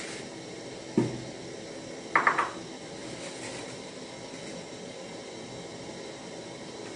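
Cooking pot and utensils being handled: a sharp knock, then about a second later a short cluster of ringing metallic clinks like a spoon striking a metal pot. A steady low hiss runs underneath.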